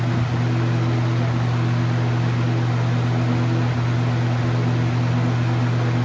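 A 20-inch box fan running steadily with its shaded-pole motor: an even rush of air from the blade over a steady electrical hum. Near the end the air blusters loudly against the microphone.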